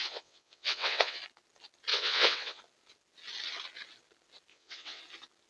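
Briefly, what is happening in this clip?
A deer walking through dry leaf litter.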